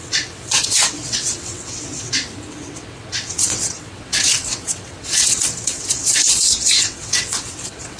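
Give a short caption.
Dry papery skin of a red onion crackling and tearing as it is cut and pulled off with a small knife and fingers: short, irregular crisp crackles in clusters.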